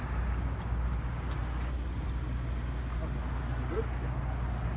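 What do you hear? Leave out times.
Steady low rumble of an idling vehicle engine, with faint indistinct voices of people standing around.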